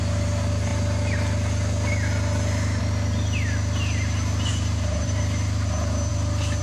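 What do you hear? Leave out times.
Steady low hum of an idling engine.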